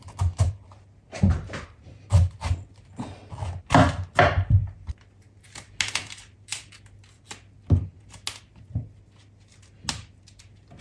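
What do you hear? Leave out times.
Kitchen work.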